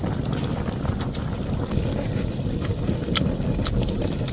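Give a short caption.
Wind buffeting the microphone as a steady low rumble, with scattered sharp clicks throughout.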